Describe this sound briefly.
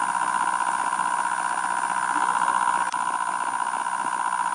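Homemade pulse motor with a magnet rotor, ferrite-core coil and reed switch running steadily: an even, high-pitched whine that holds one pitch throughout.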